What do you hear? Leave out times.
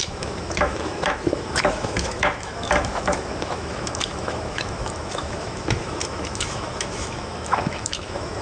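Close-up eating sounds: chewing and wet mouth smacks as curry-soaked rice is eaten by hand, with fingers squishing and scraping the rice on a steel plate.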